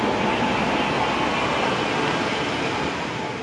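Busy city street ambience: a steady wash of passing car and bus traffic with crowd hubbub, fading out near the end.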